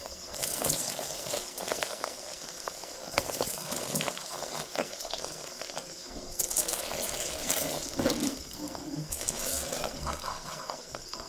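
Sugar syrup boiling and crackling in a saucepan as a skewer of peeled mandarins is turned through it to coat the fruit in candy for tanghulu. The bubbling swells louder a few times.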